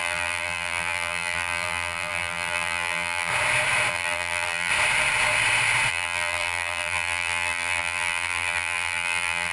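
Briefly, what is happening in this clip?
Mercedes-Benz C250 Coupe driving at road speed: steady engine, tyre and wind noise.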